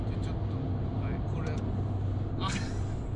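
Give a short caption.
Steady low drone of a Fiat 500 1.2's small four-cylinder engine and its tyres, heard inside the cabin at constant expressway cruising speed.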